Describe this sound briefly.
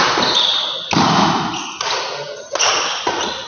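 Badminton doubles rally.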